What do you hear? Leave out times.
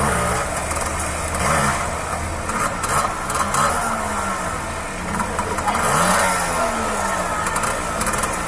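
Street traffic: motor vehicle engines running at low speed, their pitch rising and falling as they move.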